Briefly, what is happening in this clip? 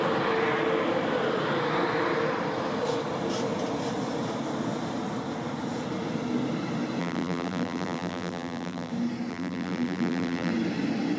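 DB Class 111 electric locomotive hauling double-deck coaches draws near and passes: the running noise grows steadily louder.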